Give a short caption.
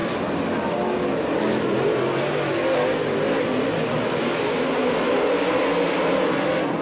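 Several Super Late Model dirt-track race cars' V8 engines running hard as the pack races around the oval. The engine noise swells and eases as the cars pass.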